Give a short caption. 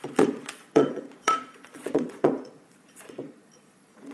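Empty drinking glass knocking, clinking and sliding on a desk as a Bengal kitten paws at it and pushes its head inside.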